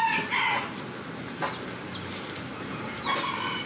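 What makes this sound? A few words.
rooster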